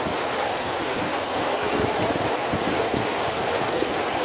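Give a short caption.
Water rushing and splashing along the hull of a small moving boat, with wind buffeting the microphone.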